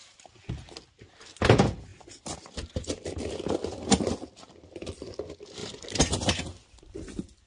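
Footsteps on gravel, irregular, with louder knocks about one and a half, four and six seconds in.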